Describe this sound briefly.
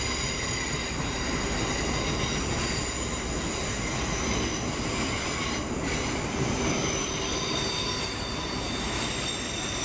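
InterCity 125 High Speed Train (Class 43 HST) moving along curved platform track, its wheels squealing in several high, shifting tones.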